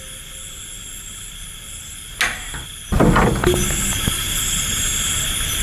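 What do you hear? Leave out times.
Steady high insect chirring.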